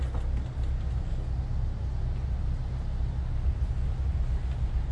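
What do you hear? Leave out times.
Sailing catamaran's diesel engines idling steadily, a low hum.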